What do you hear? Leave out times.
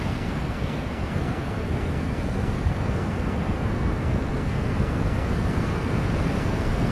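Ocean surf breaking on a beach.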